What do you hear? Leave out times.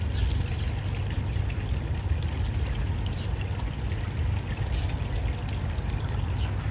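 Garden pond ambience.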